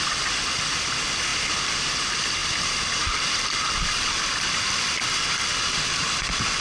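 Steady rush of shallow water running over rocks below a small waterfall, with a few short sharp knocks, a quick pair of them about six and a half seconds in.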